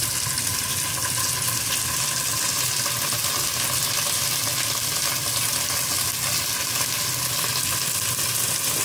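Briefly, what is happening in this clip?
Shallots, garlic, ginger and curry paste frying in oil in a nonstick wok, a steady sizzle, stirred with a wooden spatula.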